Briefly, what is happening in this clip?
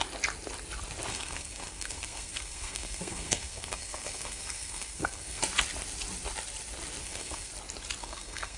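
Beef rib meat sizzling on a mini brazier grill: a steady hiss with frequent small pops and clicks.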